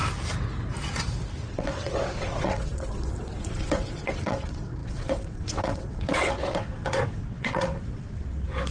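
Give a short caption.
A wooden spoon stirring a thick meat and barberry filling in a metal pot.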